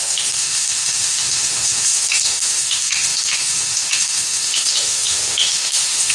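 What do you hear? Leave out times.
Batter-coated potato balls deep-frying in hot oil: a steady sizzle thick with quick crackles and pops.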